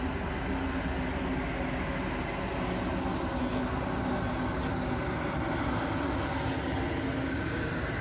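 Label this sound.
ship machinery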